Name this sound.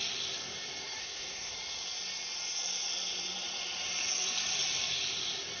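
toy train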